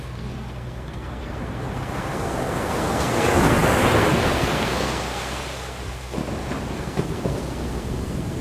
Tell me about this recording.
Sound of the waves, Very hot weather, Zoom H6 XY